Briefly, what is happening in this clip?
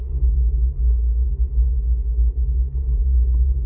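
Steady low rumble of riding noise from a road bike climbing on tarmac, wind and tyre rumble as picked up by the rider's own microphone.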